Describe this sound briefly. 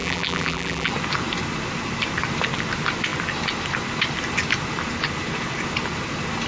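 A tabby cat chewing and biting a whole grilled sardine, with many irregular, sharp little clicks and crunches of teeth on the fish throughout.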